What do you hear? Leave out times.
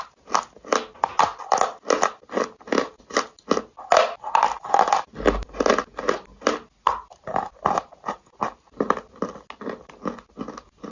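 A person chewing chunks of chalk with the mouth close to the microphone: a steady, rapid run of dry crunches that goes on without a break.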